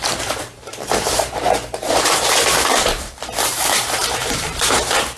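Polystyrene foam packaging being lifted and handled: rubbing, creaking and crinkling, with a couple of sharper knocks about two and a half and four and a half seconds in.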